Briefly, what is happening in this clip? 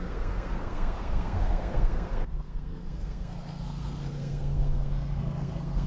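Road traffic noise: a loud rush of passing vehicles.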